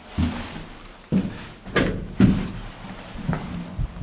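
Elevator doors opening at the ground floor and someone stepping out: a run of about six clunks and knocks spread over a few seconds.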